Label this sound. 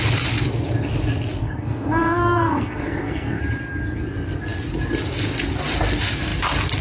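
cat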